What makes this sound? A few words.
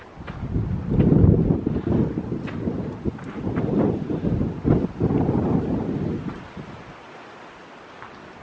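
wind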